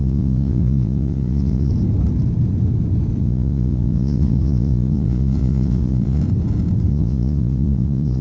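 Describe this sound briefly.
Steady low rumble of an Airbus A330's jet engines and rushing air, heard from inside the passenger cabin while the airliner climbs after takeoff.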